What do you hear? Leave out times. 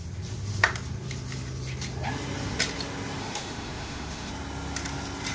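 Metal parts of an automatic transmission clinking and knocking as they are handled during disassembly, many separate sharp clicks over a low rumble.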